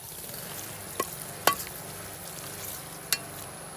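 Long stainless-steel spatula stirring chunks of beef in dark soy sauce in a large metal wok, over a steady sizzle from the pan. The spatula clanks sharply against the pan several times.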